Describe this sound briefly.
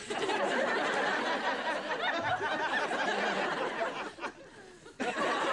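Studio audience laughing in two long waves.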